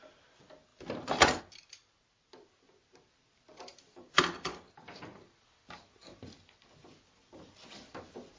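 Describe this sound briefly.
Hand tools and PEX pipe being worked: irregular knocks and clicks, a handful of sharp louder ones among quieter handling rattles.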